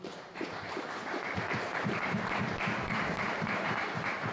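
Audience applauding, many hands clapping, swelling over the first second and then holding steady.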